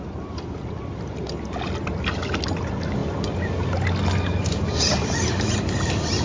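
A boat motor running steadily with a low hum, growing gradually louder over several seconds.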